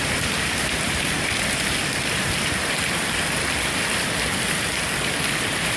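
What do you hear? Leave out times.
Heavy hurricane rain pouring steadily.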